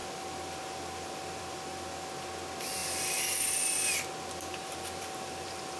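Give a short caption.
Cordless drill driving screws into a 2x4 wood wall frame.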